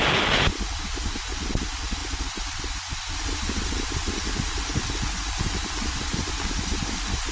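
Aircraft radio/intercom audio feed: a click about a third of half a second in as the radio transmission ends, with the radio hiss cutting off just after. Then a steady hiss with a faint high whine.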